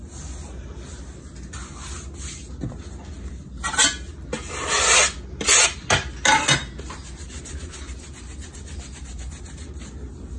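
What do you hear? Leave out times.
Hands rolling and rubbing bread dough on a floured marble board, a soft steady rubbing.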